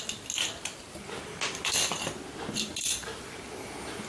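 Small steel ball bearings rattling and clicking inside a 1993 Chadwick Miller Mind Teaser clear plastic dexterity-puzzle cube as it is handled and tilted, with plastic cubes knocking together. Irregular sharp clicks, the loudest about two seconds in and again about three seconds in.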